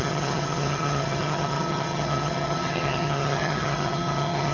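Steady machine hum made up of several constant tones, with faint voices in the background.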